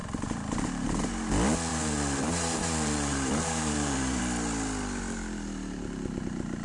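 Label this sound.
motorcycle engine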